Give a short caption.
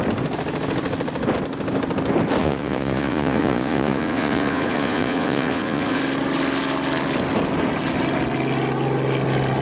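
Robinson R44 helicopter lifting away low overhead and flying off: steady main-rotor chop over its piston engine.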